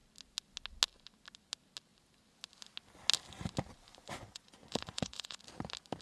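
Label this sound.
candle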